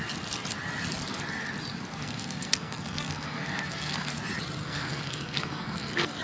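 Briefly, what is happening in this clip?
Wet squelching as a hand squeezes and rubs fibrous ripe palm fruit against a stainless steel plate to work the pulp out of the fibres, with many small scattered clicks and taps.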